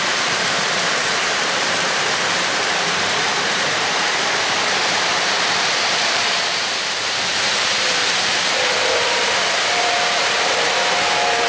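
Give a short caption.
O-gauge model trains rolling on three-rail track: a steady rushing noise of metal wheels running on the rails.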